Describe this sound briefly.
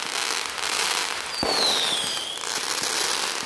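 Consumer fireworks firing in rapid succession: a steady run of launch bangs and aerial bursts with crackle.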